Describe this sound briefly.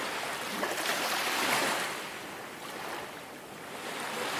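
Ocean surf.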